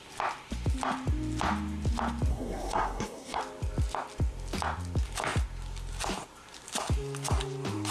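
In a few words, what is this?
knife chopping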